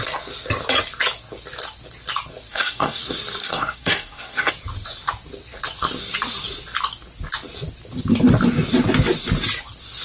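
Close-miked chewing and mouth sounds of a person eating steak, with many short wet clicks. Near the end a steak knife saws through the meat against a stainless steel pan, making a louder stretch.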